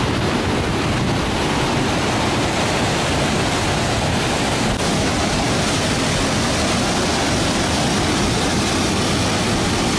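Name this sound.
river rapids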